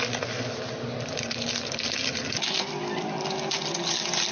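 Plastic packaging, bubble wrap and a clear plastic bag, crinkling and rustling as it is pulled open by hand, with irregular sharp crackles.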